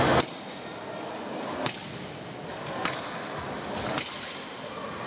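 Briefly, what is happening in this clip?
Weapons striking steel armour and shields in an armoured buhurt melee.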